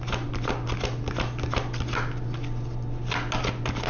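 A tarot deck being shuffled by hand: a run of quick, irregular card flicks and slaps over a steady low hum.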